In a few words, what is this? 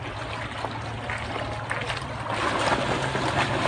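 water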